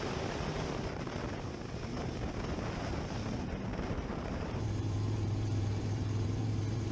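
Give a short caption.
Open-wheel dirt modified's V8 engine at racing speed, heard from inside the car.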